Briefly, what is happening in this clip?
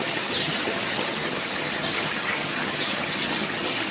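Rural field ambience: insects calling in a steady, high-pitched pulsing drone over a low background hiss.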